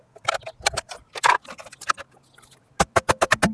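Scattered plastic clicks as a screwdriver pries at a plastic wheel cover. Near the end comes a quick run of about seven sharp taps from a rubber mallet knocking a new wheel cover into place on the wheel.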